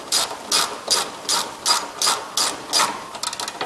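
Hand socket ratchet running a bracket bolt down to snug: a steady series of ratcheting back-strokes, about two and a half a second, ending in a quick flurry of short clicks near the end.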